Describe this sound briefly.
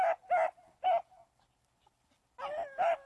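Pack of beagles giving tongue on a rabbit's scent: quick runs of short, high yelps and barks from several hounds, coming in bursts separated by brief pauses.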